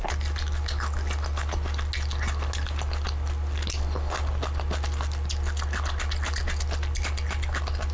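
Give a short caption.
Close-miked chewing and biting of sticky, sauce-glazed garlic fried chicken: crisp batter crunching in many sharp crackles, with wet mouth sounds and a steady low hum underneath.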